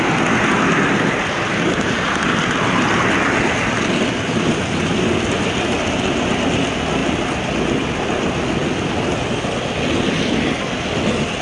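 HO scale model train with a camera car running along the track, heard close up from the camera riding on it: a steady noisy rattle of wheels on rails and the train's drive.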